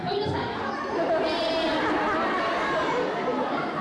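Many children's voices chattering and calling out at once, overlapping, with no single clear speaker.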